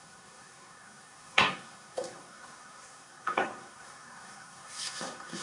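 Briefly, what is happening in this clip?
Plywood panels knocked down onto a table saw top and against each other as they are handled.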